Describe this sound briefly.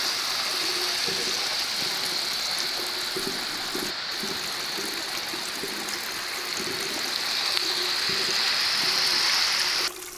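Fountain water jets spraying and splashing.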